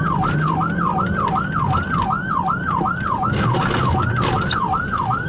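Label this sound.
police siren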